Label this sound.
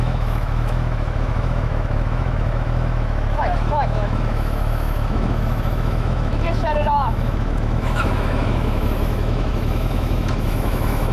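motorcycle engine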